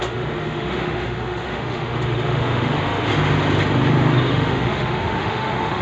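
Road traffic noise, with a motor vehicle's engine growing louder about halfway through and then easing off.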